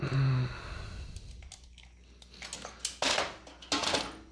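A Vise-Grip wire stripper/cutter snips a piece of heat-shrink tubing near the start. Then comes tool and plastic handling noise, with two sharp bursts near the end as the tool is laid down among the plastic parts packages.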